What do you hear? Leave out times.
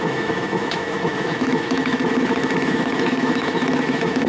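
Light scattered taps and clicks of hands pressing and flattening a piece of yeast dough on a glass cutting board, over a faint steady hum.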